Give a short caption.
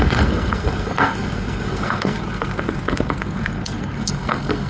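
Irregular light clicks and knocks of a cordless screwdriver being handled.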